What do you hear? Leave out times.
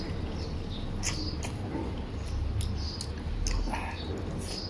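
Eating sounds: glass noodles being slurped and goose being chewed from porcelain bowls.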